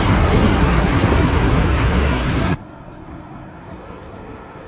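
Wind rushing over the microphone, with surf washing on a sandy beach. It cuts off abruptly a little less than three seconds in, leaving only a faint steady hiss.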